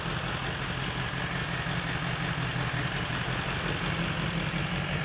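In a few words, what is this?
motorcycle engine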